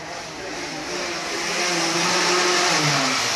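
A pocket bike's small engine running, getting steadily louder as it approaches.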